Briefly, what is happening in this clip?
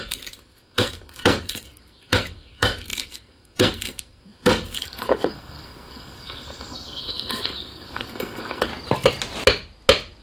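A hand adze chops into the hull timber of a wooden boat, fairing the back rabbet.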